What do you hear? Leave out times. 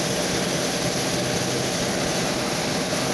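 A motor or machine running with a steady hum.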